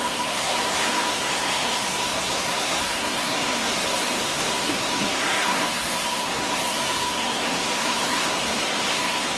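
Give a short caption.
Steady rushing hiss of running shrink-packaging machinery.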